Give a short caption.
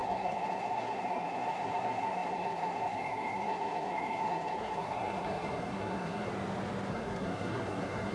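E5 and E3 series shinkansen trains standing at a station platform: a steady electrical whine and blower hum from the idling trains over steady station noise.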